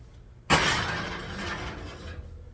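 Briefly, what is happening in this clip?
A glass baking dish being slid onto an oven rack.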